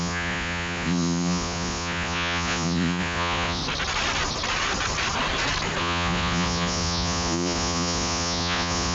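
Steady hiss of background noise, shifting a little in brightness, with a faint low hum at times.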